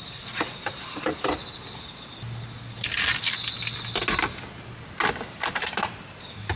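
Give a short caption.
Insects trilling in a steady high tone, with scattered light clicks and knocks as plates and a plastic container are handled.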